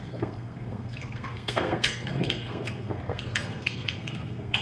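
Seafood-boil eating sounds: crab legs being cracked and picked apart by hand, with wet chewing and smacking, heard as a scattering of short, sharp cracks and clicks.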